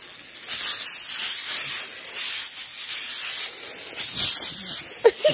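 Aerosol party snow spray cans hissing in a steady, continuous spray.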